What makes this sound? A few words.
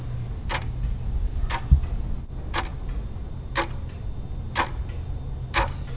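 clock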